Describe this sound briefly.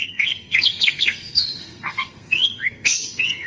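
A flock of budgerigars chattering.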